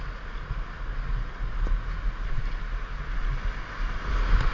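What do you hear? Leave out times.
Whitewater rapid rushing steadily.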